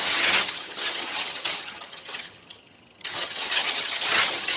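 Plastic mailing bag crinkling and rustling as folded fabric is pulled out of it, in two bouts with a short pause about three seconds in.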